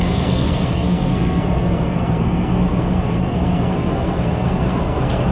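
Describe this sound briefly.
Ship's engine and machinery giving a steady low drone under a rushing noise, heard on deck during unberthing.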